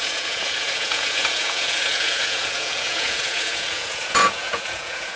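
Butter, hot sauce and maple syrup sizzling in a saucepan over a gas flame: a steady hiss. A single sharp clink comes about four seconds in.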